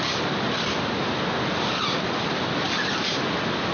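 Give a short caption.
Steady rush of a wide, fast-flowing river.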